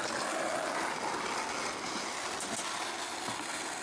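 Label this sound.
skateboard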